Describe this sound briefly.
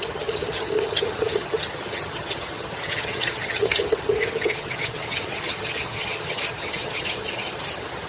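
Hands rolling sticky minced beef mixture between the palms, giving many quick, soft, wet clicks and smacks.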